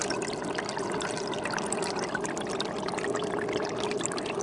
Differdange, Luxembourg - Hole in a wall
A small hole in a stone wall is spitting water. This makes a strange noise. Recorded binaural with microphones in the hole.